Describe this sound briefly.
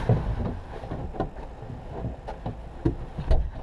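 Indistinct voices and background noise heard from inside a parked car, with scattered knocks and a few low thumps.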